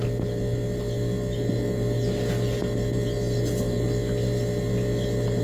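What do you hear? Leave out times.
Steady electrical hum with a low drone and a higher tone, over faint hiss, with a few faint clicks.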